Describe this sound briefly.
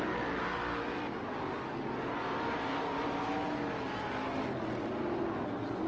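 A pack of winged sprint cars with V8 engines running on track, the engine pitch wavering up and down as the cars circle.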